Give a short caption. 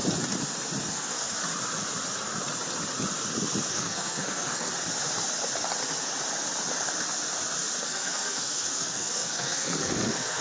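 5-inch gauge C2 Atlantic live-steam locomotive running, with a steady hiss of escaping steam.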